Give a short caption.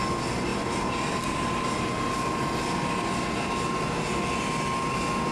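Shop air handler running: a steady, loud mechanical drone with a constant whine over it.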